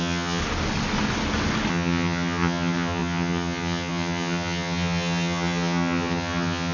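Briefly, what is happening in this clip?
Steady hiss of traffic on a rain-soaked road mixed with falling rain, under a low steady hum.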